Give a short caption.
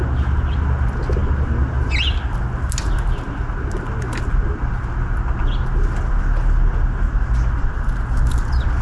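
Backyard birds at a feeder.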